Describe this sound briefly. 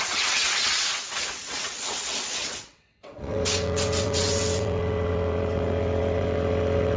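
Compressed-air blow gun hissing in gusts, blowing sanding dust off a freshly sanded surfboard ding repair.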